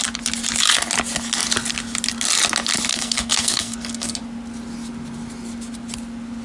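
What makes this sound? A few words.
card pack wrapper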